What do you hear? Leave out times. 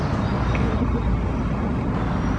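Steady outdoor background noise with a low rumble, like distant traffic.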